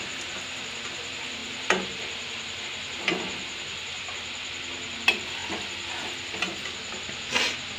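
Paneer cubes frying in hot mustard oil, giving a steady sizzle. A metal slotted spoon clinks against the pan and pot four or five times as the cubes are scooped out.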